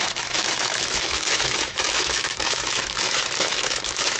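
Clear plastic wrapping around bundled diamond-painting drill bags crinkling continuously as it is handled and pulled open, with many sharp crackles.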